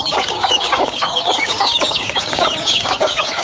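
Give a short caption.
A flock of young chickens peeping and cheeping without a break, many short, high, overlapping calls.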